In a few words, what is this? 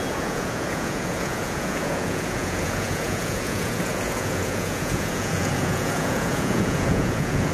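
floodwater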